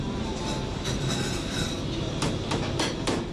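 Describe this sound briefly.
Spatula scraping hummus out of a metal food-processor bowl into a stainless steel bowl, with repeated clinks and taps of metal on metal, over a steady low hum.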